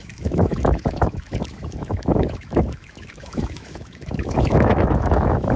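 Wind buffeting the microphone over water splashing and sloshing, as mullet churn and thrash at the surface of shallow water, in irregular surges.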